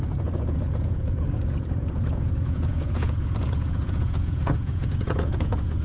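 A boat's engine runs steadily under way, a loud low rumble with water and wind noise over it. A few short, sharper splashes or knocks stand out near the middle.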